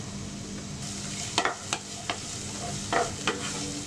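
Chopped onions sizzling in hot oil in a non-stick pan, the sizzle growing louder about a second in, while a wooden spatula stirs them with several knocks and scrapes against the pan.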